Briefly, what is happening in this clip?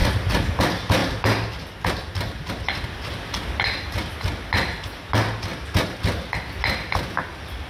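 Stone pestle pounding garlic, coriander root and white pepper in a stone mortar set on a folded towel.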